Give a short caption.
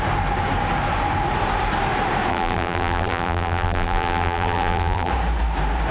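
Loud, steady noise of cars running in the stadium arena.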